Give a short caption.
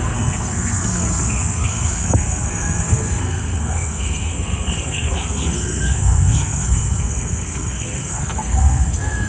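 Outdoor dusk ambience: a steady high-pitched drone of insects, with scattered short bird chirps and calls over a low background rumble.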